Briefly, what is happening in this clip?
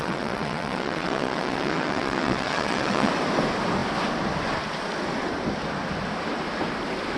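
Whitewater rushing around an open canoe running a rapid.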